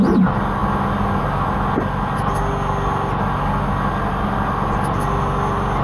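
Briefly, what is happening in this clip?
Stepper motors of a Core XY CNC machine moving its probe head.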